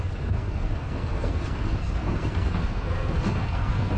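Steady low rumble of a moving vehicle, with faint clicks and knocks scattered through it.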